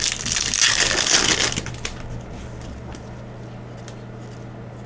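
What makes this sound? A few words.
card wrapper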